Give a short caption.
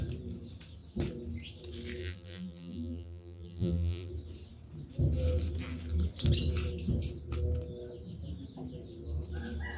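Tissue paper wrapping crinkling and rustling in scattered bursts as it is pulled away from a potted plant.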